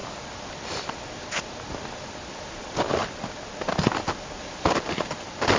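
Footsteps of a person walking through snowy sagebrush, irregular steps that grow louder and more frequent over the last few seconds as the walker comes closer.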